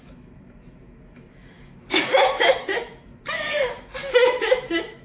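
A woman laughing, in three short bursts starting about two seconds in.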